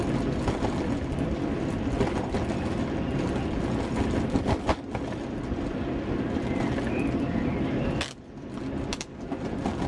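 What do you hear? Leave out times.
Ride noise from a bicycle-mounted camera on a town road: wind rushing over the microphone with rattles and knocks from the bike. Passing motor traffic is mixed in.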